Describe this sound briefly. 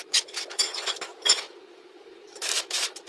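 Bent steel scroll pieces clinking, knocking together and scraping on a concrete floor as they are picked up and set down one after another, in irregular clusters, over a steady background hum.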